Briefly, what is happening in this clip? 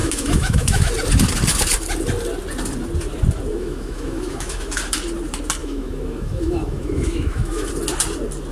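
Teddy pigeons cooing in a low, continuous, pulsing murmur, with scattered short clicks and rustles.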